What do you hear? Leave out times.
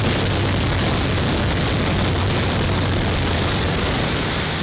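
Loud, steady airflow rushing over the onboard action camera of a flying RC model aircraft, with a low drone underneath that swells and fades.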